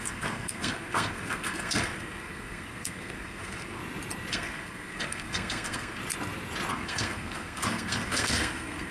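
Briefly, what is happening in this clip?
Small scissors snipping a matted tuft of chinchilla fur held in a steel comb.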